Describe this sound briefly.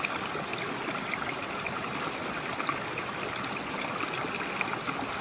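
Shallow rocky mountain brook babbling over stones, a steady, unbroken trickling rush.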